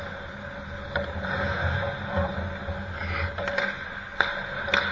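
Ice hockey rink sounds during play: a steady low rumble and hum with a few sharp clacks of sticks and puck, the loudest a little past four seconds in.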